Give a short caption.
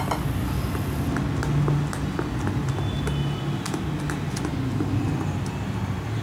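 Wire whisk beating flour into chocolate cake batter in a bowl, with scattered clicks and taps as the wires knock against the bowl's side.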